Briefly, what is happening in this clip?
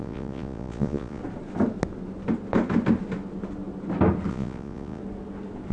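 Scattered footsteps on a hard tile floor: irregular clicks, taps and a few louder knocks from a restless coonhound's paws and a person walking beside him, over a steady low hum. The dog's aimless pacing is a symptom of a liver-shunt spell.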